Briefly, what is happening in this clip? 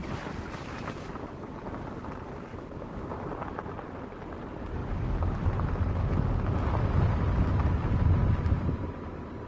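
A vehicle driving along a dirt road: a steady mix of engine and tyre noise on the gravel.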